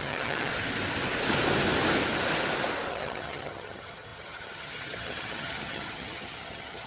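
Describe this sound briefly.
Ocean surf.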